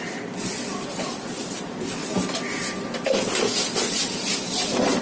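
A steel spoon spreading oil across a paratha on an upturned kadhai, scraping and rubbing over the bread, with two sharp knocks about three and five seconds in.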